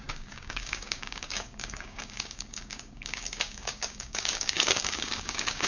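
Cellophane shrink wrap being peeled off a CD digipak and crinkled in the hands, a dense run of crackling that grows louder about halfway through.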